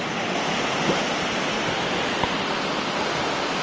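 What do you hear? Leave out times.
Ocean surf washing steadily onto a shallow beach.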